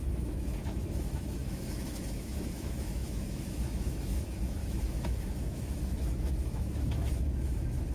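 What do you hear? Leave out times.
Cab noise of a VW T4 Transporter van on the move: a steady engine and road rumble with scattered small rattles from the van.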